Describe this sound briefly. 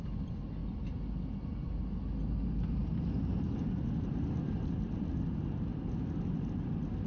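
Airbus A319 jet engines spooling up to takeoff power, heard from inside the cabin.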